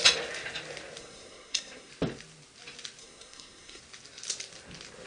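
A plastic Rubik's cube being turned by hand: scattered clicks and clacks of the layers twisting, with one louder knock a little over one and a half seconds in.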